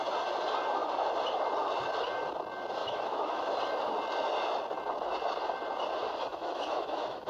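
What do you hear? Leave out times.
Intermodal freight train of highway trailers on flatcars rolling past at close range: a steady rumble and clatter of steel wheels on the rails.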